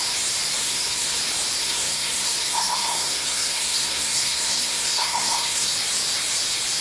種瓜坑溪, 南投縣埔里鎮 - For downstream valley
Cicada sounds, Bird sounds, stream, For downstream valley
Zoom H2n MS+XY